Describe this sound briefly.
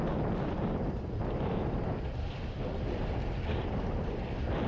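Wind buffeting the camera microphone while riding a road bike at speed: a loud, steady, gusty rumble.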